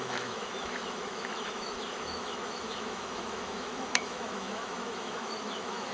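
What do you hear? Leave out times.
A honeybee swarm buzzing: the steady hum of many bees flying at once.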